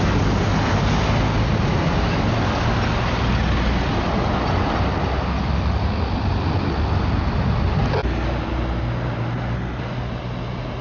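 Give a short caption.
Boeing 737-500 jet airliner passing low on final approach and landing.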